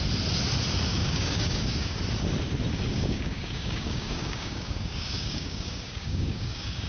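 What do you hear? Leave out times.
Wind buffeting the microphone of a camera carried by a skier going downhill, a steady low rumble. Over it.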